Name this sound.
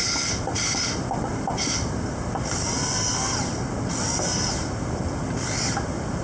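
toy excavator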